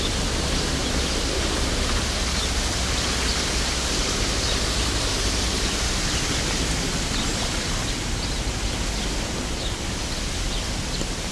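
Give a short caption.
Steady outdoor rushing noise with a few faint, short, high ticks.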